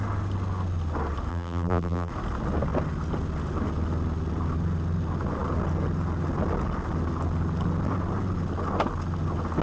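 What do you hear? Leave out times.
Four-wheel-drive rally car's engine heard from inside the cabin, running hard at speed, its note shifting up and down with gear changes and throttle. Occasional knocks from the car over bumps.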